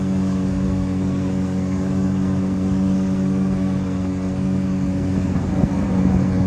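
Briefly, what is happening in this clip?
Boat outboard motor running at a steady pitch, with a rush of wind and water over it.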